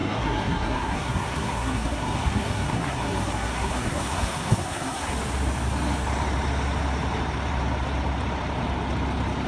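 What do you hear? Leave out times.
Heavy-haul diesel truck pulling a long oversize trailer slowly past.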